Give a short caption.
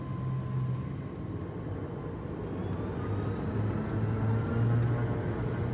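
The ATR72-500's twin Pratt & Whitney PW127 turboprops and six-bladed propellers, heard from inside the cabin as a steady low propeller hum with a faint whine.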